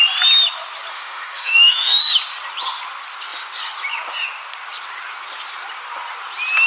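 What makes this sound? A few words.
harrier hawk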